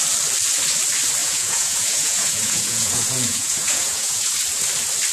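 A waterfall pouring into a sandstone arch: a steady hiss of falling water.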